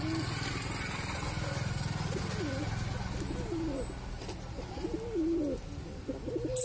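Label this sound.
pigeon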